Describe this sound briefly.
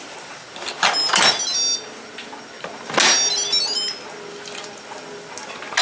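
Instant Pot's stainless lid being twisted to unlock and lifted off after the pressure has fully released.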